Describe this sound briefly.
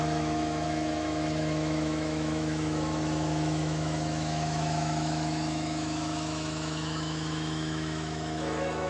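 A vehicle engine running at a steady speed, holding one constant pitch throughout, with faint voices in the background.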